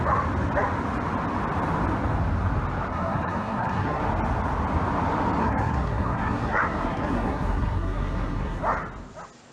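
A dog barking in short sharp barks, three in quick succession at the start and single barks about six and a half and eight and a half seconds in, over a steady outdoor rumble that cuts off near the end.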